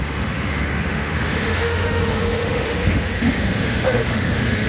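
Outdoor crowd ambience: a steady low rumble with faint voices in the background, and a thin steady tone for about two seconds in the middle.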